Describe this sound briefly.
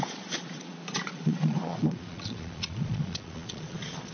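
Wood campfire crackling in a steel fire ring, with irregular sharp pops.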